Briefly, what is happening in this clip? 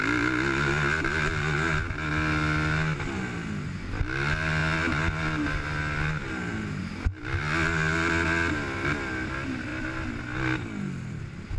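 Honda 300EX quad's single-cylinder four-stroke engine revving hard and dropping back again and again as it is ridden around a motocross track, heard close up from the rider's seat.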